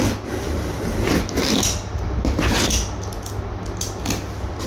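Cardboard box being cut and opened by hand: a few short rasping scrapes of a utility-knife blade through packing tape and cardboard, with rustling, then small sharp clicks near the end.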